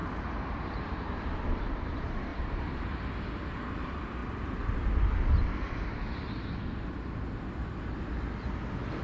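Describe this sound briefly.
Airport jet noise from an Airbus A340-300's four CFM56 engines at taxi.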